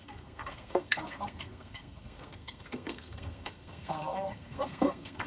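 Light clicks and taps of a spoon scraping and knocking in a small can and cup as dry bird feed is scooped out, with a short low wavering call about three and a half seconds in.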